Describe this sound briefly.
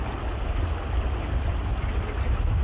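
Steady rush of flowing stream water, an even hiss over a heavy low rumble, with a few small splashes and knocks.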